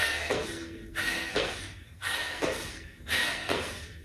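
A woman breathing hard, about one loud breath a second, while out of breath from squat jumps in a high-intensity interval.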